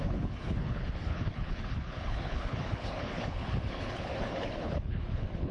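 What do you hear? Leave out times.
Sea water washing and lapping among jagged shoreline rocks.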